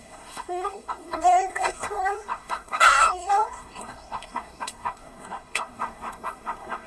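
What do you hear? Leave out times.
Noisy chickens clucking over and over.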